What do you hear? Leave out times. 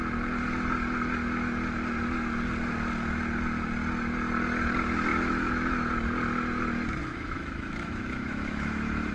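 Kawasaki KFX700 ATV's V-twin engine running along a dirt trail.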